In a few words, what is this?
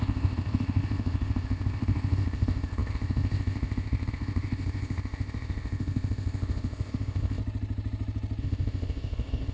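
motorcycle engine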